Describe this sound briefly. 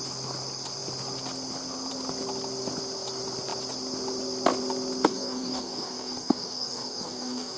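Insects calling in the trailside brush.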